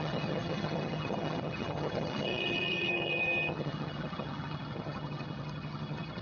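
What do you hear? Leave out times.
Motorcycle engine running at riding speed with wind rushing over the microphone.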